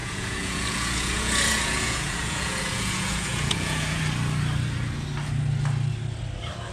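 A low, steady engine hum of a motor vehicle, growing louder about four and a half to five and a half seconds in and then easing off.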